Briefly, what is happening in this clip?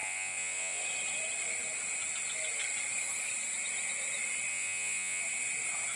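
Steady chorus of insects, a continuous high-pitched buzzing drone in two pitches, with a few faint short calls scattered through it.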